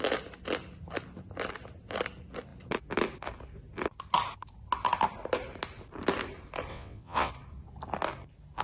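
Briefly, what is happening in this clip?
Someone biting and chewing a block of white chalk.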